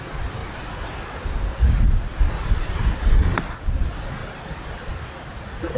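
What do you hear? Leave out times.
Gusting wind buffeting the microphone.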